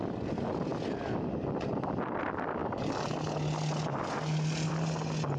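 Rally car approaching on a gravel stage and passing at speed. Its engine note comes through strongly from about halfway through, over a haze of tyre and gravel noise and wind on the microphone.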